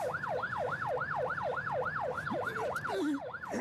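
Police siren in fast yelp mode, its pitch sweeping up and down about three times a second without a break. A man's voice cuts in briefly near the end.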